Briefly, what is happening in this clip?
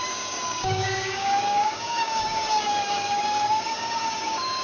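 A small high-speed electric tool motor whining through several short cut-together clips. In the later clips its pitch dips and recovers again and again, as when the tool is pressed against the work.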